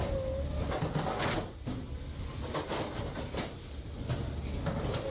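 Fish-processing line machinery and conveyor running with a steady rumble, with clattering knocks of frozen fish blocks and metal parts and a short squeal about half a second in.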